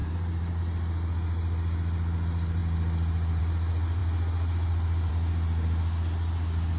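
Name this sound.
diesel engine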